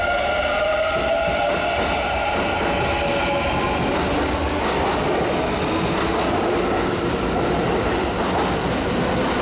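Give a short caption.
A Kintetsu 9020 series electric train pulling away from the platform.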